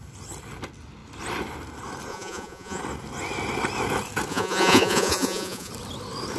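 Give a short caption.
Brushless RC truck driven hard on gravel and grass, its motor and tyres scraping and spraying loose gravel in repeated louder bursts as it accelerates and slides.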